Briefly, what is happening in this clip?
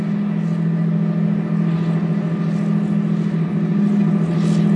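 Freight train of tank cars passing.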